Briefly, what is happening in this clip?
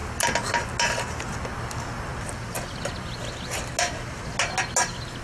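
Metal tongs and a knife clinking against a metal baking pan while a grilled pineapple slice is cut and lifted.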